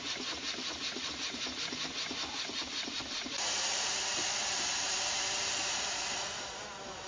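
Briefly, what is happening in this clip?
Steam traction engine running with a fast, even beat of its exhaust and moving parts.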